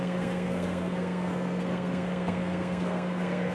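A steady low hum, one held tone with a fainter higher one above it, over a constant outdoor background hiss.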